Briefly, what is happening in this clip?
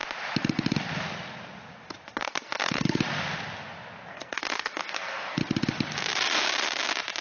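'Trucking Home' consumer firework cake firing shot after shot: each shot a sharp thump of the launch and burst.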